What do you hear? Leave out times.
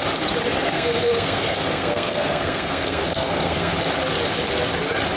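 Breadcrumb-coated potato cheese balls deep-frying in hot oil.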